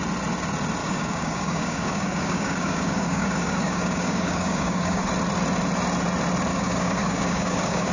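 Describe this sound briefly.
Kubota AR90 combine harvester's diesel engine and threshing machinery running steadily as it cuts rice: a constant low hum under a broad mechanical hiss, growing gradually louder.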